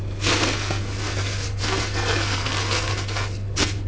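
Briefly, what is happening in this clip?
A takeout food bag or container being handled and closed shut: continuous crinkling, rustling and scraping with many small crackles. A steady low hum runs underneath.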